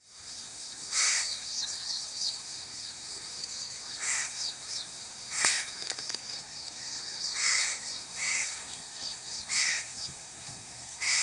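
Crows cawing: about seven short, harsh calls spaced a second or two apart, over faint high chirping. One sharp click about five and a half seconds in.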